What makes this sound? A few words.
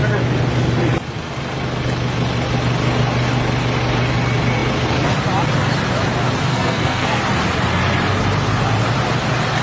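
road traffic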